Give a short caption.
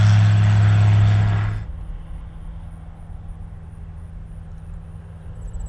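Light single-engine bush plane on a grass strip.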